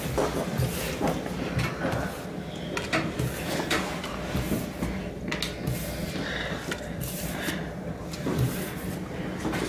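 Paper raffle labels being picked up off a tabletop one by one and dropped into a plastic basin: soft paper rustles and light irregular taps and clicks.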